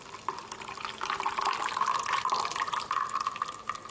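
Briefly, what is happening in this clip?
Shaken cocktail poured from a cocktail shaker into a glass mug.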